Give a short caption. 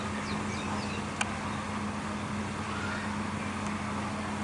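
A steady low machine hum.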